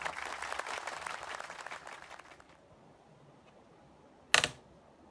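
Crackling rustle of objects being handled for about two and a half seconds, then a single sharp knock.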